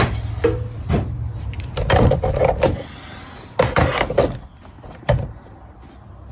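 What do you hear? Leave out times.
Irregular metallic clanks, clicks and knocks of hand tools working a thermostatic expansion valve clamped in a bench vise, with brass valve parts and a spring coming loose. Several sharp, loud knocks stand out among quieter handling and rubbing sounds.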